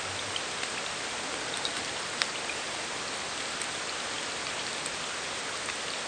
Ljungskile, Sweden - Ivarsbo Sjö - binaural
the quietest place; recorded with OKM II with Zoom H4n
November 2017